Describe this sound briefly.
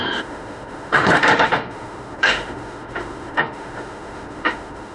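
MIG welder laying a short weld on steel square tubing.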